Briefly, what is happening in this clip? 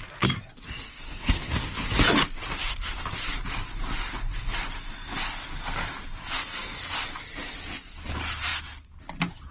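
Dirty water from a cracked-open radiator valve splashes through a drain catcher into a plastic bucket, over the clinks of pliers on the valve.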